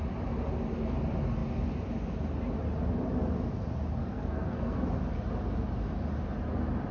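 Steady low rumble and hum of engines with an even background wash, no single event standing out.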